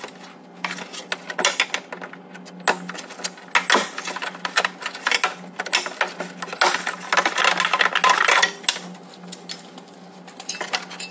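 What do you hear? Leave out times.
Irregular clicks and rattles of plastic clips and wiring as a NOx sensor and its wiring loom are unclipped and pulled free.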